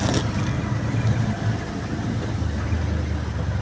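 Auto-rickshaw engine running steadily, heard from inside the cabin, with a hiss of tyres on a rain-soaked road. A few sharp clicks sound right at the start.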